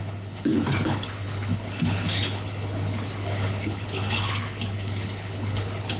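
A metal utensil clinks sharply against a steel plate at the start, followed by a few lighter clicks and soft handling noise over a steady low hum.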